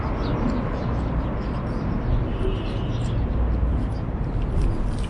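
Birds chirping, with short high calls scattered through, over a steady low rumble.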